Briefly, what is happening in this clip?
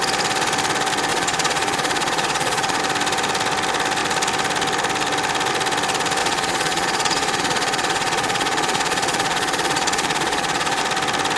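Film projector running with a steady mechanical whir and a constant high hum, the sound of a silent home movie being played back for transfer.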